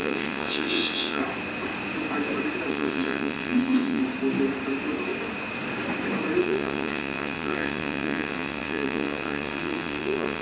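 Restaurant room sound: a steady hum with a constant high whine and muffled television speech in the background, and a few brief soft crackles as a large hot naan is torn apart by hand.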